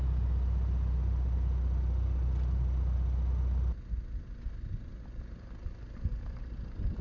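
Minivan engine idling, heard from inside the cabin as a steady low hum. About three and a half seconds in it cuts off abruptly, replaced by uneven wind buffeting on the microphone outdoors as the minivan drives off slowly.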